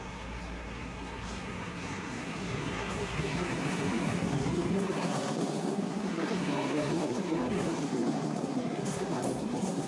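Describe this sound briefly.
Trains approaching on the line: a red suburban railcar draws near and passes with a rising rumble.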